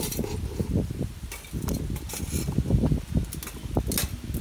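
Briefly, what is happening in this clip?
Scattered clinks and knocks of metal cookware being handled, over a low rumble on the microphone.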